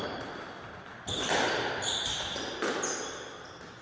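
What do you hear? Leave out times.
Squash rally.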